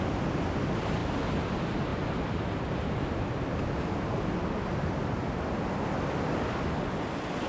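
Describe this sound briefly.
Whitewater rapids, a steady loud rush of churning river water around a raft running through them.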